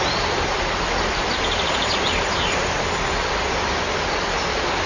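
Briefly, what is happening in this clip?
Grey wagtail giving short, sharp, high call notes in quick runs of three to five, four bouts in all, two of them with a brief buzzy trill, over a steady background hiss.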